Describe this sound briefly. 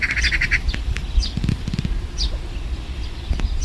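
Birds calling, mostly short chirps.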